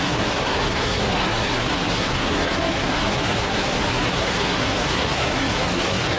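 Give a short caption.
Sekumpul Waterfall's several tall falls crashing down: a steady, even roar of falling water.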